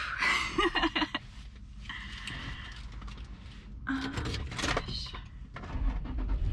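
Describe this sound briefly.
A woman laughing excitedly inside a car cabin, with light clicks and knocks of handling the car's controls.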